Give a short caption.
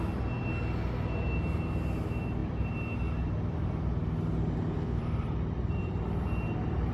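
Heavy construction machinery engines running steadily.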